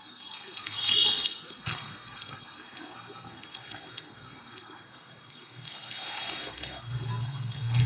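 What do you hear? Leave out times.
Intermittent rustling and light knocks of folded silk sarees being handled.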